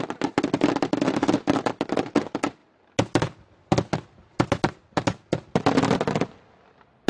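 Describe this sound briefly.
Daytime aerial fireworks.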